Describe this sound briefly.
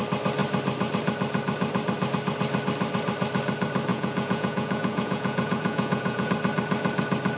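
Metal lathe running with a rapid, regular knocking as the carbide turning tool takes an interrupted cut, machining a flat of a square drive.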